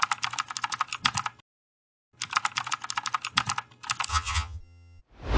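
Rapid computer-keyboard typing clicks in short runs, a second or two each, with a pause between them. Near the end comes a single short rush of noise that swells and fades.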